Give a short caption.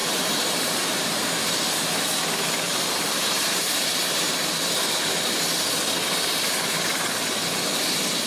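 Airbus EC145 helicopter running on the ground with its rotor turning: the steady whine and rush of its twin turboshaft engines and rotor.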